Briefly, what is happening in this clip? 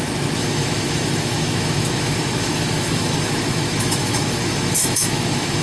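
A steady low hum, like room machinery or an appliance, runs unchanged under a faint background hiss.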